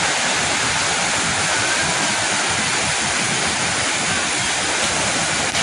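Steady rush of a rocky river's rapids and small waterfalls, growing a little louder near the end.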